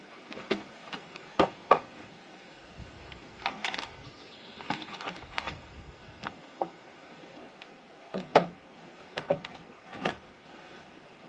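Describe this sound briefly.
Sawmill-cut wooden boards knocking and clattering as they are lifted, moved and set down on sawhorses: a dozen or so sharp wooden knocks at uneven intervals.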